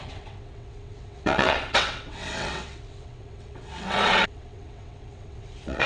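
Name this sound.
jack stand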